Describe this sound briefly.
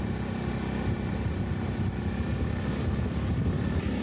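Motorcycle engine running steadily while riding, with a dense low rumble throughout.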